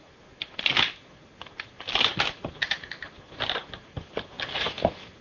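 Metallic anti-static bag crinkling and cardboard packaging rustling as they are handled, in irregular bursts starting about half a second in.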